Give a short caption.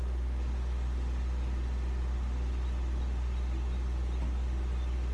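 Towing truck's engine idling steadily, a deep continuous hum that does not change.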